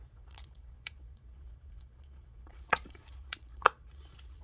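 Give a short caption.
Coach Pillow Tabby 26 leather handbag's snap closure being worked under the flap.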